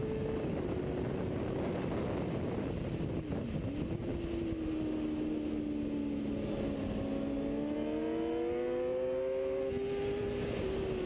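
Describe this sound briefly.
Sport motorcycle engine running at track speed, its note climbing and dropping with throttle and gear changes, under heavy wind rush on the microphone.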